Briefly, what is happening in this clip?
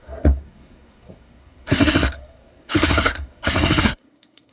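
Airsoft electric rifles firing full-auto.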